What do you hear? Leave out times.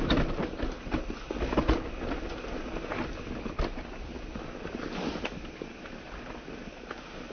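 Mountain e-bike being ridden over rough trail: a dense clatter of tyre and frame knocks over bumps.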